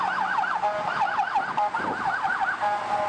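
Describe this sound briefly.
Road traffic with vehicles passing on a wet road.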